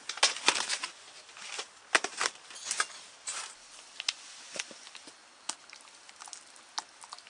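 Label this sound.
plastic packet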